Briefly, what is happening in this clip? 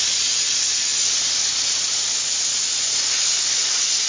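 Handheld plasma cutter cutting through steel plate.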